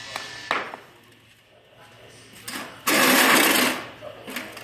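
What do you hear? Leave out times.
Handling noise from thick pipe insulation being fitted by hand overhead: a few light knocks.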